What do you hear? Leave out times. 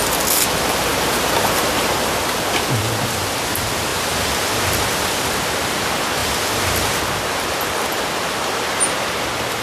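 Steady outdoor garden ambience, an even hiss with light rustling.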